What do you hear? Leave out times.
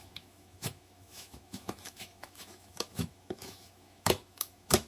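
Clear slime mixed with sand being kneaded, folded and poked by hand, giving irregular sticky pops and crackles.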